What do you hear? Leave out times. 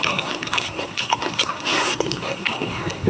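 Close-up eating sounds of a person chewing mouthfuls of rice and greens eaten by hand: steady chewing with frequent sharp mouth clicks and smacks, and some crunchy bites.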